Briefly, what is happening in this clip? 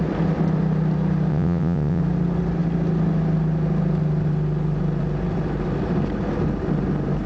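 Car engine running and tyre noise, heard from inside the cabin while driving.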